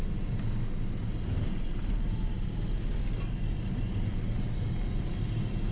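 Diesel engine of a John Deere self-propelled forage harvester running steadily, a loud, even low rumble.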